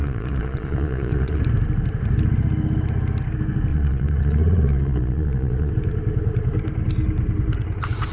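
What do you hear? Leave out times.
Yamaha XV400 Virago's air-cooled V-twin engine running steadily while riding on a wet road, with many small sharp ticks from raindrops hitting the camera.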